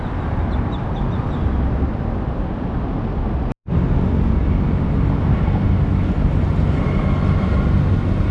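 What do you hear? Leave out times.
Steady traffic and road noise: a continuous low rumble with hiss.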